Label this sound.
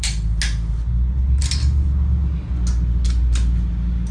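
torque wrench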